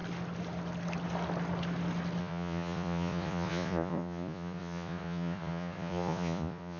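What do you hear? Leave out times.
Aerial fireworks shells bursting.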